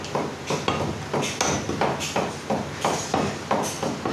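Butcher's cleaver chopping mutton into pieces on a wooden log chopping block: a steady run of sharp chops, about three a second.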